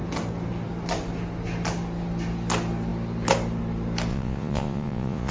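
Compound Kings fluffy slime being poked and pressed with fingertips, giving sharp little pops roughly once a second as air pockets in the slime burst. A steady low hum runs underneath.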